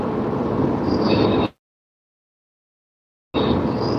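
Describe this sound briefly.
Steady road and engine noise inside a car's cabin cruising at highway speed.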